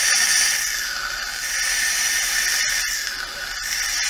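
Steady hiss of a long draw through an OBS Engine rebuildable tank atomizer, its single coil firing at about 70 watts, followed by the vapour being exhaled.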